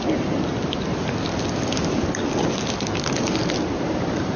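Metal fork cutting into a soft glazed cake and lifting out a piece: faint scattered clicks and moist squishing close to the microphone, as in ASMR eating audio.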